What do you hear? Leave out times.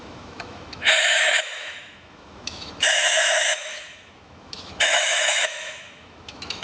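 Compressed-air blow gun fired into the spark plug wells.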